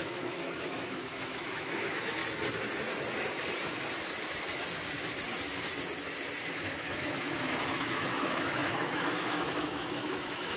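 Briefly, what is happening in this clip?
Vintage Märklin three-rail toy trains running on metal track: a steady mechanical running noise from their motors and wheels that swells and eases a little as they circle.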